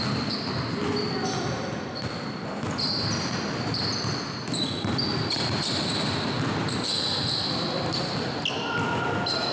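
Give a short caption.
Basketball dribbled on a hardwood gym floor, with many short, high sneaker squeaks as the players cut and stop, in a large indoor gym.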